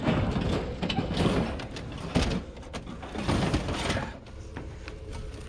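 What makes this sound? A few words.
loading items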